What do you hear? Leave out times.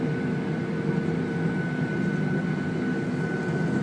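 Cabin sound of a Boeing 737-800's CFM56 jet engines at taxi.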